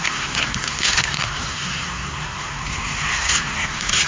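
Rustling and crackling from hands working close to a phone's microphone, in short bursts, the loudest about a second in.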